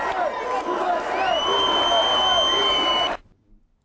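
Concert crowd cheering and yelling. About one and a half seconds in, a long shrill whistle rises and holds over it as the loudest sound. Everything cuts off suddenly near the end.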